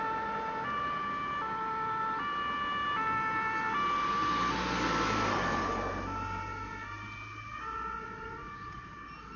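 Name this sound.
siren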